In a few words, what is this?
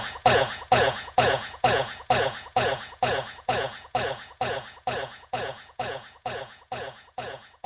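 vocal sample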